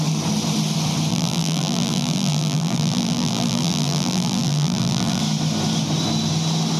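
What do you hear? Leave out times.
Monster truck engine running steadily and loudly.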